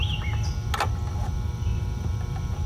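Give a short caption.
Scattered sharp metal clicks and clanks as a Do-it bank sinker mold and the valve lever of a Lee bottom-pour lead pot are handled while casting lead sinkers.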